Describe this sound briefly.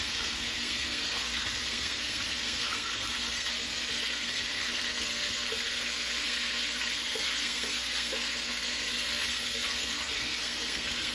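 Small whole mojarra fish frying in hot oil in a clay cazuela: a steady sizzle.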